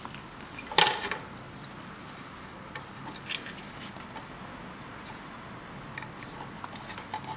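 Sparse small clicks and light metallic clinks from handling a capillary thermal cutout, its spade wire terminals and a pair of pliers. The loudest click comes about a second in.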